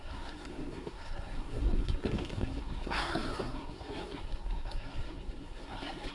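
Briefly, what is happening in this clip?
Water lapping and sloshing against a kayak's hull with wind buffeting the microphone, broken by a few sharp clicks and knocks.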